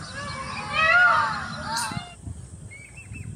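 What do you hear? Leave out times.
Jacobin cuckoo calling.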